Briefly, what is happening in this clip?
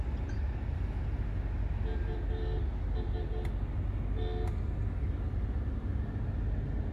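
Steady low road and engine rumble inside the cabin of a moving Tata Safari.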